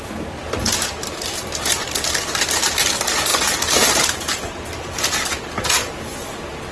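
Intermittent rustling and handling noises of hands working with food and a bowl at a kitchen sink. There are several short bursts, the longest about two seconds in.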